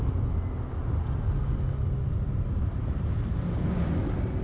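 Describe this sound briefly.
Honda Zoomer-X scooter's small single-cylinder engine running while riding, a steady low drone whose pitch shifts a little now and then. A few brief swells of noise pass through it.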